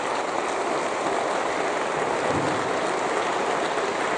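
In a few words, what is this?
audience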